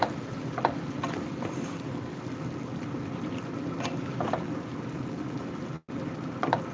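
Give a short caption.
Wooden spatula stirring chicken and tomato slices in an aluminium pan: scattered light scrapes and clicks against the metal over a steady low cooking noise.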